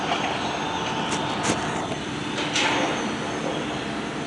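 Steady drone of workshop machinery with a faint hum, broken by a few short sharp clicks between one and three seconds in.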